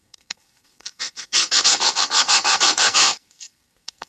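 Nail file rubbing fast back and forth over acrylic filler on a plastic Barbie doll's neck, sanding it smooth. A few light taps come first, then about one and a half seconds in, a quick run of rasping strokes, about seven a second, which stops shortly before the end.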